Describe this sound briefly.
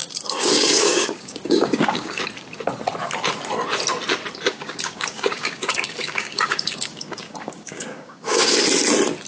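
Close-miked eating of noodles: steady wet chewing and mouth clicks.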